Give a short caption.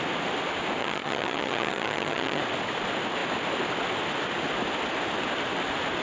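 Swollen, muddy creek in flood, rushing over stones and broken concrete: a steady, loud rush of water.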